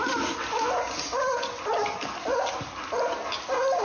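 Four-week-old puppies whimpering and yipping as they crowd a pan of raw ground beef: short rising-and-falling whines, about two a second.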